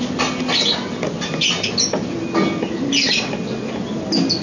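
Small birds chirping in short, repeated calls, several a second, with a single light tool click about two seconds in.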